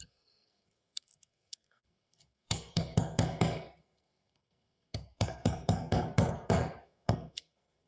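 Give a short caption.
A wood chisel struck in quick series of knocks, chopping and splitting waste out of a joint recess in a softwood board.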